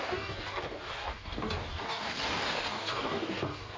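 Water splashing and sloshing around a small fishing boat at sea, a steady rushing noise with a low hum underneath.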